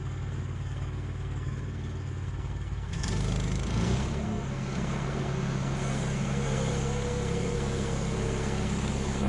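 Small gasoline engine of a Woodland Mills HM126 portable bandsaw mill running steadily, then speeding up and getting louder about three seconds in as the band saw gets ready to go into the first cut of the log.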